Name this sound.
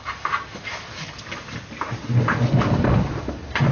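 spoon stirring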